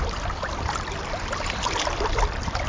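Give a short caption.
Shallow river current flowing and rippling steadily around a wading angler.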